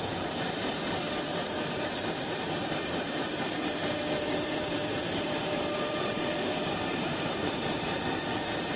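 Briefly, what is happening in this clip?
CNC wood router's spindle running at high speed, its bit routing a carving into a wood panel: a steady, loud hiss and whine of cutting.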